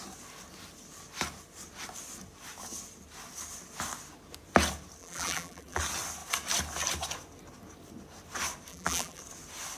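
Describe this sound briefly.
A hand working wet, slightly overhydrated bread dough around a stainless steel bowl: irregular rubbing with soft knocks against the bowl.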